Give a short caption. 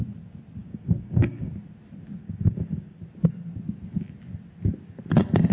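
Microphone handling noise: irregular low thumps and rubbing as the microphone on its stand is moved and adjusted by hand, with a few sharper knocks.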